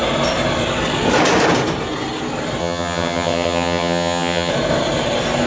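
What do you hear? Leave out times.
Hand gas torch burning with a steady hiss as it heats body lead on a chopped roof pillar.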